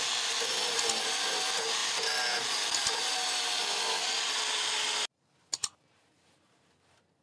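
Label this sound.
welding and grinder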